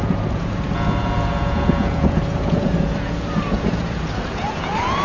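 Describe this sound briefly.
Steady heavy rain falling, heard around a moving car, with a low rumble underneath.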